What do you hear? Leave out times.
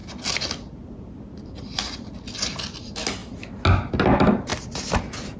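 Scissors snipping a paper envelope open, with the crackle and rustle of the paper being handled, in two bouts of irregular sharp snips and rustling.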